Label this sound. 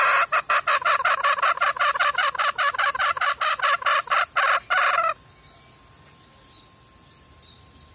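junglefowl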